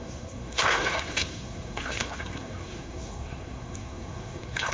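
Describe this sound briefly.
Shallow muddy field water splashing and sloshing around a bamboo plunge basket as it is worked into the water and hands grope inside it for fish.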